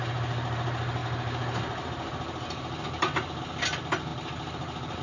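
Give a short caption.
Tyre-changer turntable motor running in two long spells.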